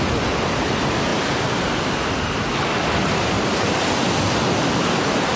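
Surf washing onto a sandy beach: a steady, loud rush of waves.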